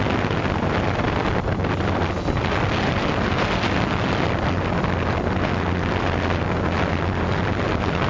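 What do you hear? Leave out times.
Multirotor drone's motors and propellers running steadily, heard from the camera it carries: a loud, even, low hum with wind rushing over the microphone.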